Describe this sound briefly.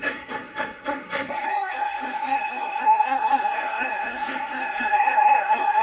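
LGB model steam locomotive's sound unit chuffing in a quick, even rhythm.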